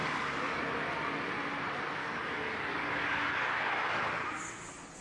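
Road traffic: a steady engine hum and a vehicle passing close by, its rushing noise swelling to a peak about four seconds in and then fading. Near the end the sound drops suddenly to a quieter background.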